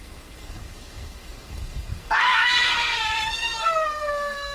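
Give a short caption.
A person's long, high falling scream.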